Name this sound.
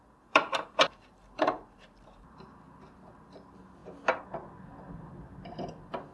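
screwdriver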